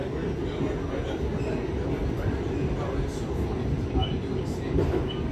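Steady low rumble of an R68 subway car running at speed, heard from inside the car: wheels on rail and traction motors. A few brief high squeaks come in the second half.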